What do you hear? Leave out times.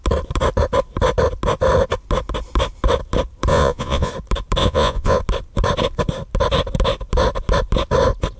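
A pencil writing and scribbling on a paper cup in quick, repeated strokes, with the cup's hollow body resonating under each stroke.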